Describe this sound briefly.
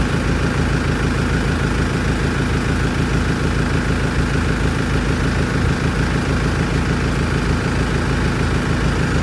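A motor vehicle's engine idling steadily.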